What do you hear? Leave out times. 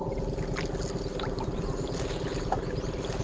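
A small boat's engine running steadily at low speed, a constant hum.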